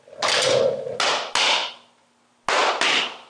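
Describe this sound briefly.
Sandpaper rubbing on cured body filler on a car bumper.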